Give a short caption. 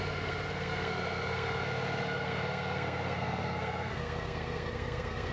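Ducati Diavel for Bentley's V4 engine idling steadily, freshly started on a brand-new bike just out of its crate.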